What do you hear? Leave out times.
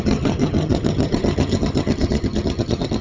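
Twin-turbocharged 2023 Ford F-150 drag truck doing a burnout.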